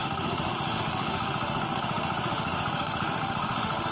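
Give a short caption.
Hand tractor's small single-cylinder engine running steadily under load as it pulls through a muddy rice paddy, with a fast, even firing chug.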